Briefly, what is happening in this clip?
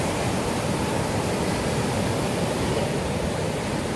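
Sea surf breaking and washing over coastal rocks.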